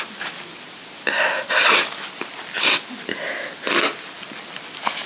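A person sneezing in a quick run of about three sneezes roughly a second apart, with a drawn-in breath before the first. The sneeze about three and a half seconds in is the loudest. The sneezes come with hay fever and a cold.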